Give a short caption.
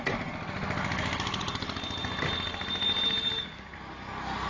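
Street traffic.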